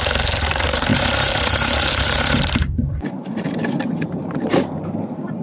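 Power ratchet on a 17 mm socket and extension buzzing steadily for about three seconds as it spins the engine oil drain plug loose, then cutting off abruptly. Faint handling clicks follow as the plug is turned out by hand.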